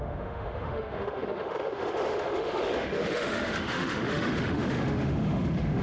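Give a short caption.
F-14B Tomcat's twin General Electric F110 turbofans in full afterburner on a fast low pass and pull to vertical.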